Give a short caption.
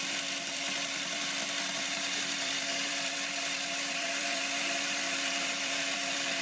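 Hydraulic diamond chainsaw cutting into a concrete block: a loud, steady grinding whine over a constant hum, unbroken throughout.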